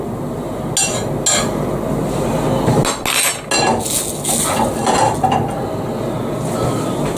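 Kitchen utensils clinking and knocking against a pan and plates while food is served out: several sharp clinks, a few seconds apart, over a low steady background noise.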